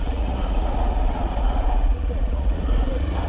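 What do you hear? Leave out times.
Dirt bike engine running while riding, over a strong, steady low rumble.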